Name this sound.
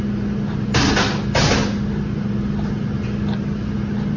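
espresso distribution tool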